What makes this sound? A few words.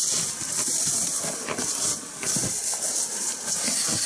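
footsteps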